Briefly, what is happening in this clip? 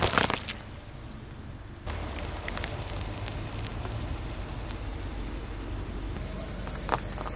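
Car tyre rolling slowly over small objects and crushing them. There are several separate bursts of crackling and crunching.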